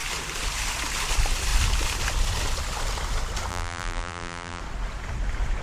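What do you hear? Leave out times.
Fountain jets splashing into a stone basin.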